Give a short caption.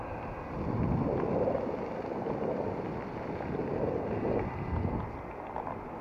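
Wind rushing over the microphone and the wheels of an electric all-terrain longboard rumbling on the road while riding downhill, with a faint steady whine from the board's electric drive.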